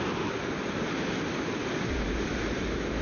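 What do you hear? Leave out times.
Ocean surf breaking and washing up the beach, a steady loud rush of water.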